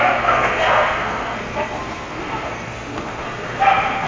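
A dog barking and yipping over a murmur of voices, with a burst of barks in the first second and another just before the end.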